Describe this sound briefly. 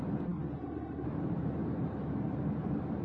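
Steady low rumbling drone, like engine noise.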